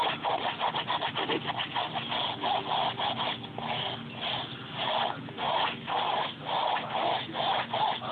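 Wet foam wedge rubbed back and forth over a stretched canvas, blending acrylic paint, in a quick steady run of scrubbing strokes, two or three a second.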